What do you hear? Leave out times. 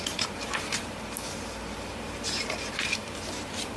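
Paper pages of an album photobook being turned and handled by hand: scattered crisp rustles and soft taps.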